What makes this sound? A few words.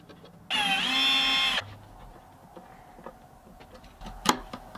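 power tool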